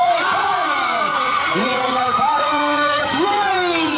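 Crowd of spectators at an outdoor basketball game cheering and shouting, many voices overlapping loudly, reacting to a good play.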